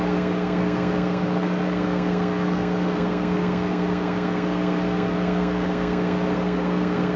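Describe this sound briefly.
Steady electrical mains hum: a low, even buzz of several fixed tones, unchanging throughout, with nothing else heard.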